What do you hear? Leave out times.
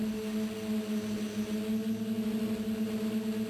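Motors and propellers of a TBS Discovery quadcopter in flight, picked up by the GoPro mounted on it: a loud, steady buzzing hum holding one pitch, over a rush of air.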